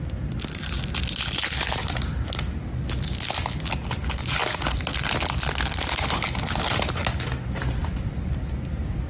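Waxed-paper wrapper of a 1993 Topps baseball card wax pack being torn open and crinkled by hand: a run of tearing and crinkling from about half a second in until near the end, loudest around one and a half and three and a half seconds in.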